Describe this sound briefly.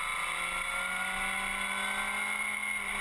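Sport motorcycle engine running hard around a race track.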